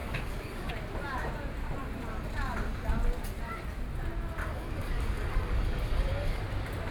Liaoning St., Taipei City - Walking in the streets
Traffic Sound, Footsteps sound, Walking in the streets, Various shops sound
Taipei City, Taiwan, 2 May